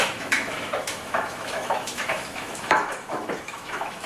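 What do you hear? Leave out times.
Almond-coated shrimp balls deep-frying in hot oil in a wok.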